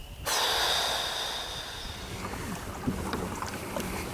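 Water and wind noise around a kayak, with a sudden loud rush of noise about half a second in that fades away over a second or so, and a few light clicks near the end.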